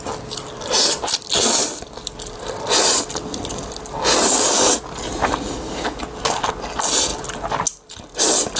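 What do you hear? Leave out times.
A person eating instant ramen close to a clip-on microphone: several loud slurps of noodles.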